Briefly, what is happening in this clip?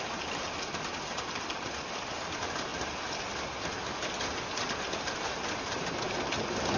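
Steady rain falling on a roof.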